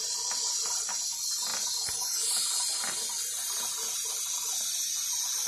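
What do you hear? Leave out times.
Stuart model beam engine running on live steam from a propane-fired Stuart 501 boiler: a steady high hiss.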